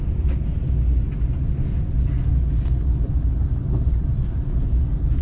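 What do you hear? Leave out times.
Steady low rumble and hum inside a commuter train carriage standing at a station platform.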